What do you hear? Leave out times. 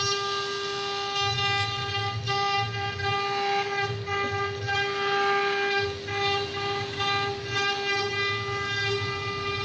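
Multi-spindle CNC wood router carving a relief panel, its spindles giving a steady high-pitched whine over the noise of the cutters in the wood.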